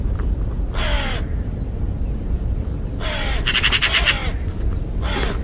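Raven giving harsh, hoarse calls that fall slightly in pitch: a single call, then a quick pair whose second call is the loudest and breaks into a rapid rattling croak, then one more call near the end, over a low steady rumble.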